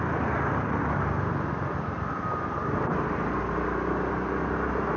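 Motor scooter engine running with road and wind noise as the scooter is ridden, with one brief tap about three seconds in.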